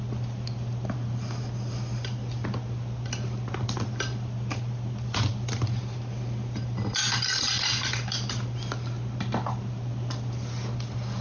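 Clear plastic card stands and top-loaded trading cards being picked up and handled: scattered light clicks and taps, with a denser plastic clatter about seven seconds in as the stands are gathered together. A steady low hum sits underneath.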